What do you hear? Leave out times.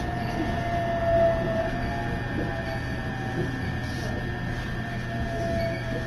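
Electric train running on the rails, heard from inside the carriage, with a steady low hum and track noise.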